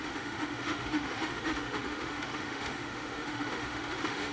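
Kidoodle MiniBox A1 FDM 3D printer printing in high-speed mode. Its fans run steadily, and the moving axes add a wavering hum with irregular clicks and grinding sounds.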